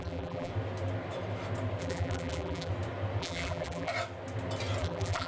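Mustard seeds and dried red chillies frying in hot mustard oil in an aluminium pan, with many small crackles and pops, while a metal spatula stirs and scrapes the pan. A steady low hum runs under it.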